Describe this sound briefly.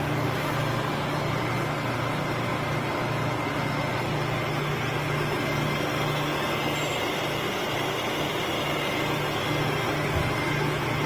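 Famot TUM-35 lathe running idle with nothing being cut: a steady, unchanging mechanical hum.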